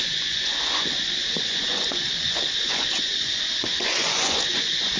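Steady high-pitched drone of insects in the background, with scattered small clicks and knocks of handling. About four seconds in there is a loud rustle of cloth brushing close against the microphone.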